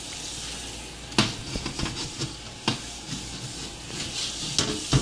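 Tap water running into a kitchen sink as a glass refrigerator shelf is rinsed, a steady hiss with several sharp knocks as the shelf is handled.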